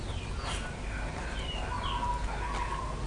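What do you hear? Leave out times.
Close mouth sounds of someone eating fried noodles and fried rice by hand: chewing with sharp lip-smacking clicks.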